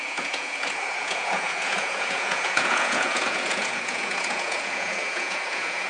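H0-scale model train running on the layout's track: faint clicking of the wheels over the rail joints over a steady high-pitched whine, growing slightly louder.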